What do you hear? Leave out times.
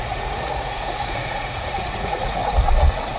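Underwater scuba-dive sound: the steady hiss and gurgle of regulator breathing and exhaled bubbles.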